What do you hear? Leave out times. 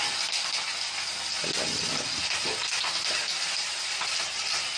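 Stuffed long green chillies sizzling and crackling in hot oil, the sizzle swelling each time another chilli is laid in the pan.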